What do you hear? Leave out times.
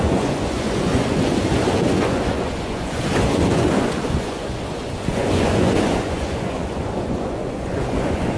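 Wind buffeting the microphone over surf washing on the shore.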